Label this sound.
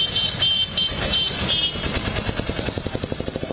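motorcycle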